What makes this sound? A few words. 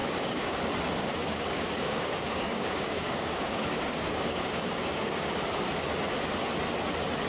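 stream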